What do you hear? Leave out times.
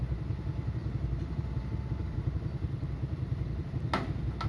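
Diesel engine of a Hitachi EX130 amphibious excavator running steadily, a low even rumble, with a few short sharp clicks or clanks now and then.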